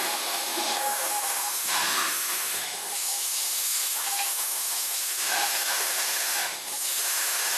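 Water spraying from a Dishmaster faucet's brush sprayer head into a stainless steel sink, with a stream from the spout also running, making a steady hiss. The hiss dips briefly three times.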